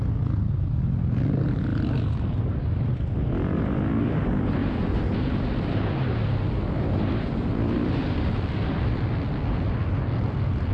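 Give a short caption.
Motocross bike engine running hard under the rider, its pitch rising and falling over and over as the throttle is worked and the gears are changed.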